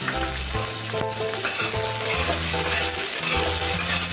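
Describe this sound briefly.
Soaked, peeled peanuts sizzling in hot mustard oil in a metal kadai, the sizzle starting abruptly as they go into the oil. A metal spatula stirs and scrapes them in the pan.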